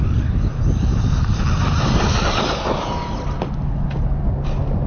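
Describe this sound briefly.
Traxxas Maxx V2 RC monster truck driving.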